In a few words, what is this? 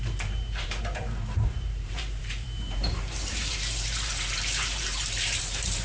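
water tap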